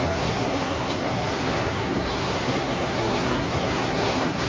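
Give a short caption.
Small motorboat under way: a steady engine hum under the rush and splash of water along the hull, with wind on the microphone.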